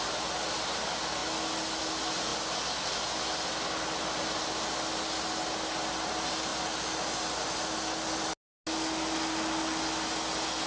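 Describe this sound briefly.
Sandblasting inside an HBM blast cabinet: a steady, loud hiss of compressed air and abrasive blasting the coating off a part, with a steady hum underneath.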